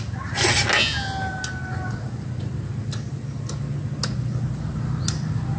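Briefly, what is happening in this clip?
Soft scattered clicks and ticks over a low steady hum.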